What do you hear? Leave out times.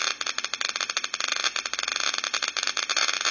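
Simulated Geiger-counter clicking from an Arduino Uno driving a small loudspeaker.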